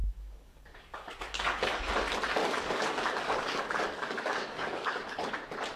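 Audience applauding, building up about a second in and thinning out at the end. A single low thump comes just before it.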